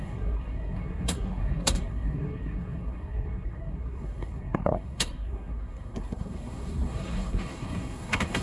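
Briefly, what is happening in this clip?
Steady low rumble inside a van cab.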